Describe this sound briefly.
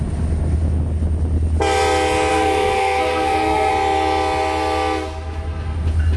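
Union Pacific diesel locomotives hauling an auto rack train rumble past at close range, engines running steadily.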